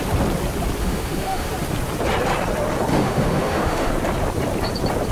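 Loud, continuous storm noise on a sailing yacht: strong wind blasting across the microphone together with the rush of breaking waves and spray on a rough sea.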